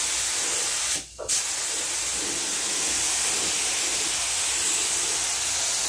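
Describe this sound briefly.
A SprayIt 33000 LVLP gravity-feed paint spray gun hissing as air and paint spray from the nozzle. First comes a string of short trigger bursts, each with a sharp start.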